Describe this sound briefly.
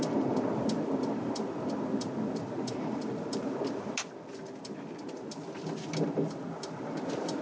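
Road and engine noise inside the cabin of a car pulling away and driving slowly.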